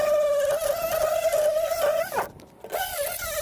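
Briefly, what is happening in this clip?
Angle grinder with a sanding disc running steadily with a high whine as it strips paint off a fibreglass bucket, its pitch wavering slightly as it is pressed against the surface.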